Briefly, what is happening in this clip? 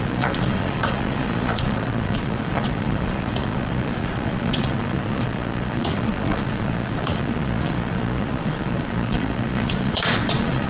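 Light scattered clicks and taps of a fluted pastry wheel and hands working fresh ravioli on a wooden board, over a steady low hum.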